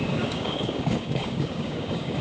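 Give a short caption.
Trains running on the rails: a steady rumble of steel wheels on track, with frequent sharp clacks as wheels pass over rail joints, from a passing freight train of flat wagons.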